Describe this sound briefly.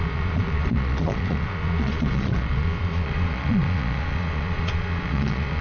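A steady mechanical hum holding several level tones, with a few scattered short knocks and clicks.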